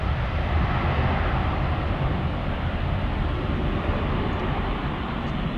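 Jet engines of a Southwest Boeing 737 at takeoff thrust during its takeoff roll: a steady, loud roar that eases slightly near the end as the jet moves away down the runway.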